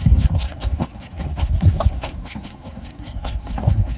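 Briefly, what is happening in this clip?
Baby goat sucking on a pacifier.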